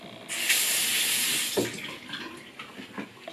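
Bathroom sink tap running for about a second and then shut off, followed by a few light clicks and knocks.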